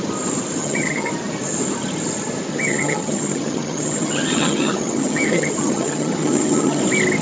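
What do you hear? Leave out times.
Outdoor insect chorus: a high, rapidly pulsing trill of crickets goes on without a break.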